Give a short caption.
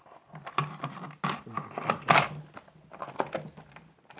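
Gloved hands handling and fitting the plastic housing and cover of a chainsaw: irregular clicks, knocks and rubbing of plastic parts.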